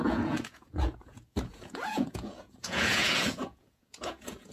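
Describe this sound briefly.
Packing sounds: rustling and crinkling of bags and clothes in irregular bursts, with occasional sharp knocks from a hard-shell suitcase being handled.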